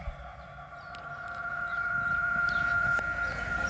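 A steady high-pitched tone holding one pitch, swelling gradually louder and cutting off just as speech resumes.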